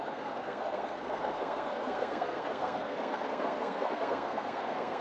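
Steady, even outdoor background rush by open water, with no distinct events.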